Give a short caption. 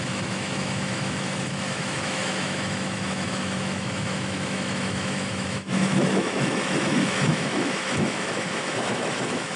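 A 50cc moped engine running under way.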